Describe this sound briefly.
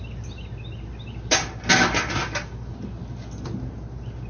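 Handling noises as a metal paint can holding a smouldering pellet smoker tube is lifted, loaded and set back under a flexible aluminium duct.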